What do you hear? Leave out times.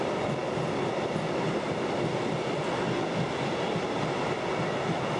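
A freight train passing through a station.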